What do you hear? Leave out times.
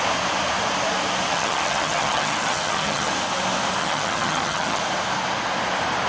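Water pouring over the walls of the 9/11 Memorial reflecting pool into the basin, a steady, unbroken rushing hiss.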